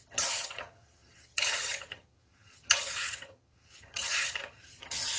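Hand ratchet clicking in about six bursts, roughly one a second, as it turns the crankshaft bolt that draws a seal installer tool in to press a new front crankshaft seal into place.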